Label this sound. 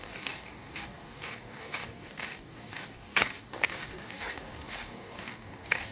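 footsteps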